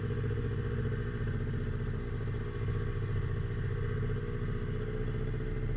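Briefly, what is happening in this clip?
Ultralight trike's 40-horsepower Japanese engine running steadily at low power.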